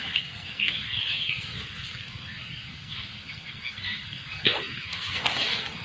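Dry leaf litter rustling under a hand searching the forest floor, with one sharp crackle about four and a half seconds in, over faint chirps of small birds.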